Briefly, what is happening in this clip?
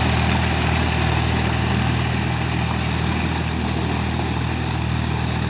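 Mahindra 275 DI tractor's three-cylinder diesel engine running steadily as it puddles a flooded paddy field, with the churn of mud and water under the wheels and implement.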